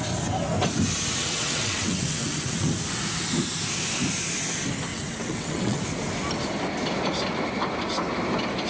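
Small metre-gauge 0-6-0 steam tank locomotive working slowly, with steady steam hiss and low exhaust beats through the first half. Sharp clicking of wheels over rail joints takes over in the second half.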